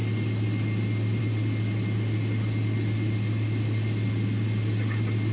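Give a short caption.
Boeing 777-300ER's GE90 turbofan engine running steadily, heard from inside the cabin.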